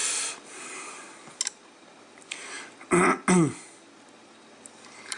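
A man clearing his throat twice in quick succession, about three seconds in, after a brief hiss at the start.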